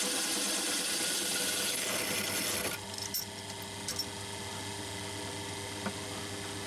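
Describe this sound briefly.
Bench drill driving a 22 mm carbide-tipped hole saw through 5 mm angle iron with a loud, harsh grinding.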